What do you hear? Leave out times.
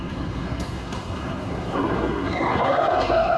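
Badminton rackets striking a shuttlecock, a few sharp hits at irregular intervals.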